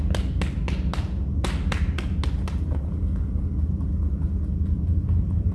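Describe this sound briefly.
Sharp clicks or snaps from hands working a man's hand and fingers during a massage.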